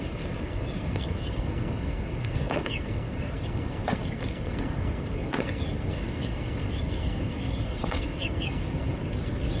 Taipei, Taiwan - Footsteps
Honor Guard, Footsteps, Sony ECM-MS907, Sony Hi-MD MZ-RH1
台北市 (Taipei City), 中華民國, 5 June 2011, ~06:00